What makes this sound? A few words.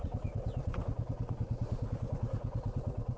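motorcycle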